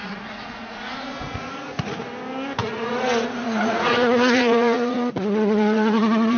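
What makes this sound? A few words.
rally car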